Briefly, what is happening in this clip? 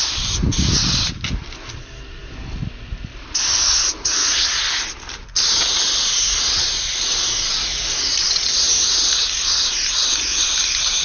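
Aerosol spray-paint can hissing in long bursts with short breaks between them, as yellow paint is laid onto a freight car.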